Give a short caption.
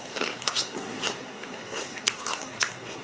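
A person eating: biting and chewing, with many irregular sharp wet clicks and crunches.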